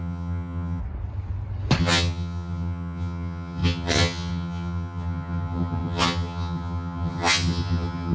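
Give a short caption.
Golf clubs striking balls off driving-range mats: about nine sharp cracks at uneven intervals.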